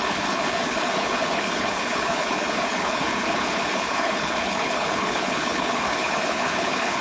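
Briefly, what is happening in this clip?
Roppet concentrated-flame propane lampworking burner running with a steady, even hiss.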